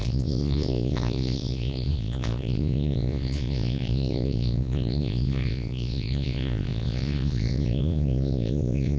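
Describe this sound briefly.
Small birds chirping and singing over a low, steady rumble of outdoor background noise.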